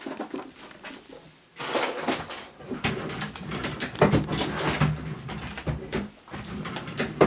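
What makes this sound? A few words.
rummaging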